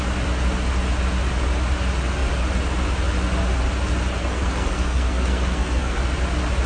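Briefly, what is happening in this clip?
Steady low rumble and hiss of background noise.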